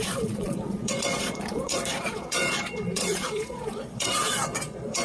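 Metal spatula scraping and clanking against a metal kadhai as a drumstick and potato curry is stirred while its masala fries, with about eight sharp clatters at irregular intervals.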